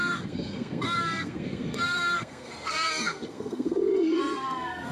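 Little corellas calling: a series of about five short cockatoo calls, roughly one a second, with a lower wavering note about three and a half seconds in.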